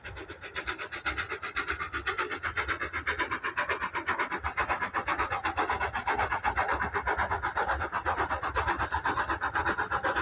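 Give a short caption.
Steam locomotive working hard as it approaches, a rapid, even chuffing from its exhaust that grows steadily from faint to loud.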